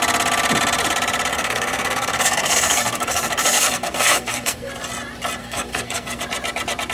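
Disc drive mechanism of an opened ASTAR DVD player making a horrible, rapidly pulsing mechanical buzz as it tries and fails to read the disc, with a few louder rasping bursts about halfway through.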